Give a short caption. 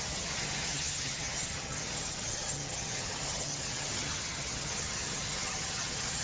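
Steady hiss of a rosebud heating torch's flame held on thick Hardox 400 wear plate, preheating the steel before welding.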